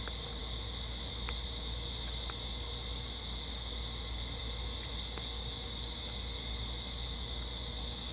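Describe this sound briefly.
Steady, unbroken high-pitched chorus of night insects, such as crickets, trilling together.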